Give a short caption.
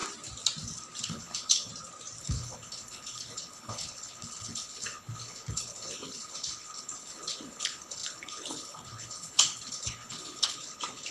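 Close-miked wet eating sounds: fingers squelching rice and gravy together on a steel plate, with chewing and lip smacks, as a steady run of irregular wet clicks and smacks.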